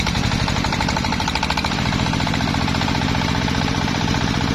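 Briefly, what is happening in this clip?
Single-cylinder diesel engine driving a trailer-mounted circular sawmill.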